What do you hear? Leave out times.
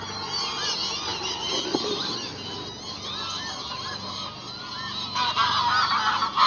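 A flock of greylag geese honking, many calls overlapping.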